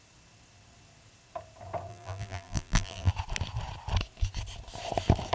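Handling noise on an onboard camera: irregular clicks, knocks and rubbing scrapes as a hand works on the camera, starting about one and a half seconds in and getting busier toward the end.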